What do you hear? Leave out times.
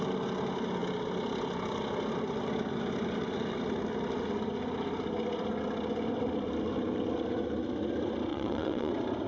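Nine-cylinder radial engines of three Antonov An-2 biplanes running together in a low formation flypast.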